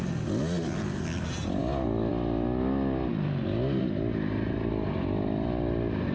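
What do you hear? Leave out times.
Honda CRF250R motocross bike's single-cylinder four-stroke engine revving up and falling back again and again as the rider accelerates, shifts and rolls off.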